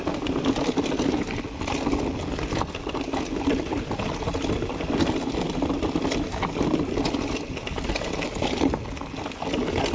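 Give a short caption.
Mountain bike ridden over a rough trail: steady tyre and wind noise with frequent knocks and rattles from the bike throughout.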